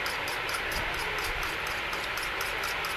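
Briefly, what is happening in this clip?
Metal fork beating a raw egg in a small bowl.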